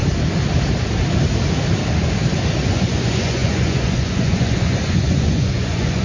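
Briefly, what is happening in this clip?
Heavy ocean surf breaking and foaming over rocks: a steady, deep rumble of crashing waves that never lets up.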